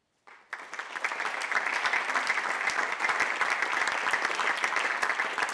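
An audience applauding: dense clapping starts suddenly about half a second in and then goes on steadily.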